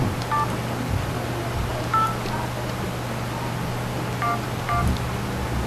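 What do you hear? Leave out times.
LG KF600 phone's keypad giving faint short dual-tone key beeps as digits of the SIM unlock (NCK) code are keyed in.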